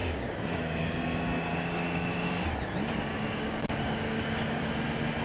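2008 Triumph Speed Triple's three-cylinder engine running steadily at low revs while riding, with road and wind noise. About halfway through, the engine note briefly breaks and picks up again slightly higher.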